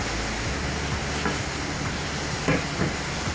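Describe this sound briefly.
Butter sizzling in a hot frying pan, with a few light knocks of a utensil against the pan.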